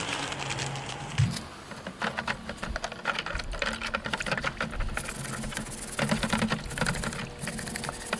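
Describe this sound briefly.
A parts-washer pump hums steadily while fluid runs through a flow-through brush scrubbing a greasy metal gear housing.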